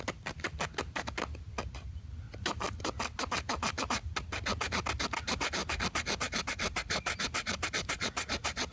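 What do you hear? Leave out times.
Small saw blade of a Swiss Army-style pocketknife sawing into a wooden fork blank, cutting the slots between the tines: runs of quick back-and-forth strokes broken by short pauses.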